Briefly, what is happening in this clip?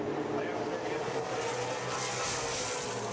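Race car V8 engines running around the oval.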